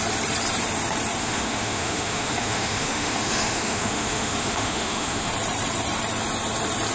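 Water gushing from an irrigation outlet into a concrete channel, a steady rush, with a few small splashes as a man scoops up water and washes his face.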